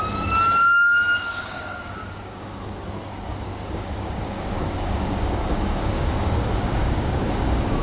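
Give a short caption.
Rain on a car's windshield and body.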